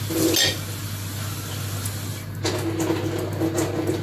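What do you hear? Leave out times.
Hand-work noises from filling a pastry triangle with chicken stuffing on a stone counter: clatters and scrapes of stuffing and dough against the counter and plate.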